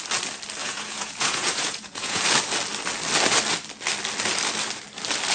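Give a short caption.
Clear plastic bag crinkling and rustling as hands handle it and lift its open flap, with a few brief pauses.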